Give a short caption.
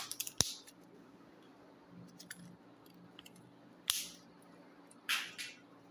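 Hands handling a Kinder Joy egg's plastic capsule and paper leaflet.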